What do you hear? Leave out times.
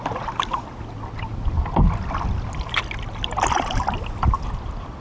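Kayak paddling.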